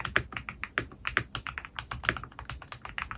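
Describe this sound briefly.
Typing on a 65% mechanical keyboard fitted with lubed Holy Panda V2 tactile switches.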